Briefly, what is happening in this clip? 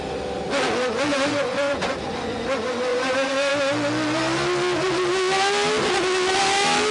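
The Renault Espace F1's Renault RS5 Formula 1 V10 engine at full acceleration, its pitch climbing through the revs and falling back at each upshift, again and again.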